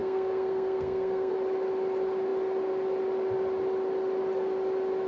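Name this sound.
cooktop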